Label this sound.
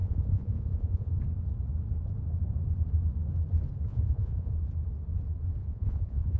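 car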